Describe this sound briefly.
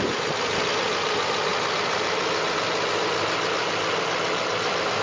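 An engine running steadily at idle, with a wide, even hiss over it.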